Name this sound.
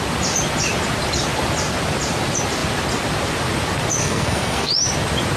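animal call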